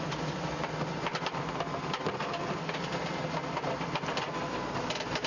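Excavator's diesel engine running steadily while its steel toothed bucket digs into a rocky trench, with repeated knocks and scrapes of metal on stones and soil.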